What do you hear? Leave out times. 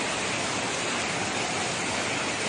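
Steady rush of water: heavy rain and pond water pouring over a plastic-lined bank.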